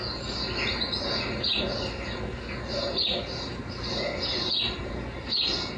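A run of short, high-pitched chirps, each sliding down in pitch, about one every second or so, over a faint steady hiss.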